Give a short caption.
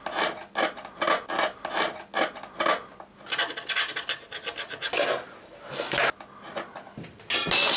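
Rapid scraping and rasping strokes in clusters, with a pause in between.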